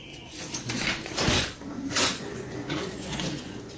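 Scattered clicks and knocks of hard plastic as a portable shampoo bowl's parts and screws are handled during assembly, the loudest about one and a half seconds in and again shortly after.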